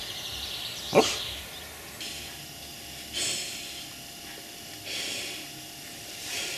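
Sleeping Irish wolfhound puppy breathing softly, airy breaths about every one and a half seconds, with one short sharp snort about a second in.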